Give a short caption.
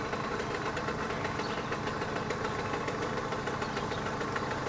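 AŽD 71 level-crossing warning bell, a classic electric bell, ringing continuously with rapid strokes while the crossing is closed.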